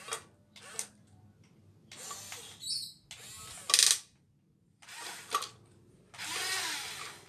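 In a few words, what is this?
RC excavator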